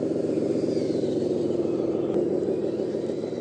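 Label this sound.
RC truck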